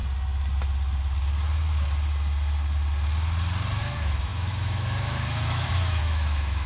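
LuAZ-969's engine running under load as the little 4x4 crawls up a muddy rutted track, its note rising and falling from about halfway through.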